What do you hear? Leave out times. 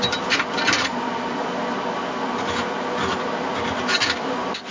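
Continuous rasping and scraping as steel plate is worked by hand.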